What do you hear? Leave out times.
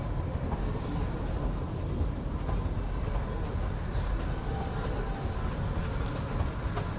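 Kalka–Shimla narrow-gauge toy train running on the track: a steady rumble of wheels on rails with faint scattered clicks.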